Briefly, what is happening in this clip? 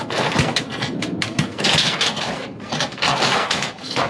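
Lengths of extruded 6063 aluminum clattering and scraping against one another as they are handled and slid into a pile.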